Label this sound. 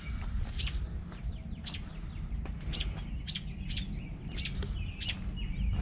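robin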